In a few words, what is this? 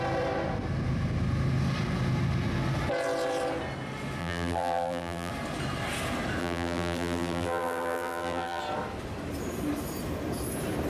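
freight train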